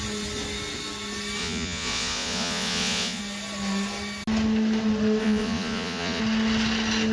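Steady machine hum at an even pitch, a motor running without letting up, with a sudden step up in loudness about four seconds in.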